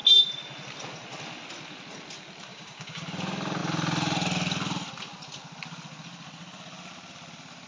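Small motorcycle engine running steadily at low speed, swelling louder for about two seconds near the middle. A brief, sharp high-pitched chirp sounds about half a second in.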